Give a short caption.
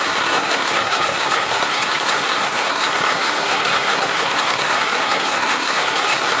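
Mercury 25 XD two-cylinder two-stroke outboard.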